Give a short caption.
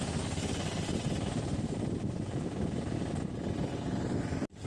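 Motorcycle engine running steadily while riding along a muddy dirt road, a rough, continuous engine sound mixed with road and wind noise.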